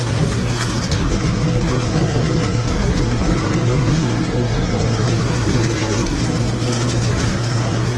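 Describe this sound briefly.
New Holland T4.75 tractor's four-cylinder diesel engine running steadily under load, heard from inside the cab, as it tows a hay loader wagon along the windrows.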